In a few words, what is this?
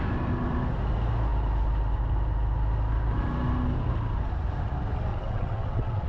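vehicle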